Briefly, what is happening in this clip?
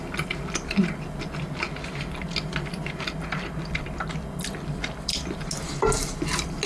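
Cutlery clinking and scraping against dishes.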